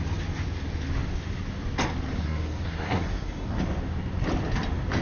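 Wind buffeting the camera's microphone as a steady low rumble, with a series of soft knocks about every half second from roughly one and a half seconds in.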